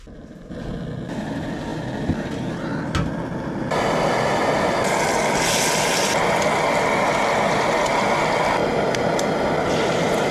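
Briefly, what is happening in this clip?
Liquid-fuel camp stove lit with a sharp click, its pressurized burner building up to a loud, steady rushing hiss, with food frying on the griddle over it.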